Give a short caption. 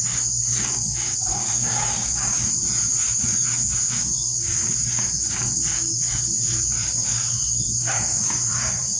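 Steady high-pitched chorus of crickets chirping, with faint scattered clicks underneath.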